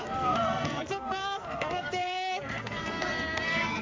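A voice making an announcement over a public-address loudspeaker, in several phrases, with the footsteps of runners jogging past.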